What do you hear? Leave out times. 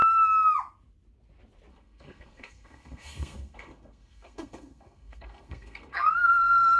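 A young boy imitating a wolf howl.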